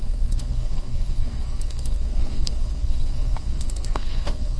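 Computer mouse clicking in several short quick clusters, as folders are double-clicked open, over a steady low electrical hum.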